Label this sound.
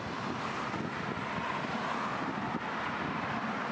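road traffic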